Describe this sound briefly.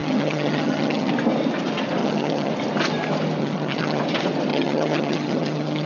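Sailboat's inboard diesel engine running steadily in forward gear at low speed, a continuous rumble with a steady low hum, with scattered light clicks over it.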